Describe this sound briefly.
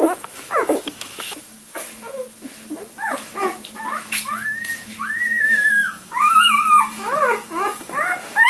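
Newborn puppies squeaking and whimpering while nursing.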